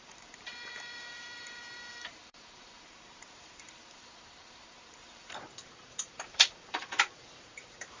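A steel palette knife clicking and scraping against the canvas: a quick cluster of sharp clicks about five and a half to seven seconds in. Earlier, about half a second in, a steady high tone sounds for about a second and a half.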